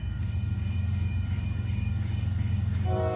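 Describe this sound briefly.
Union Pacific diesel locomotive air horn sounding a series of long and short blasts, each a chord of several steady tones, over the low rumble of the locomotive's diesel engine.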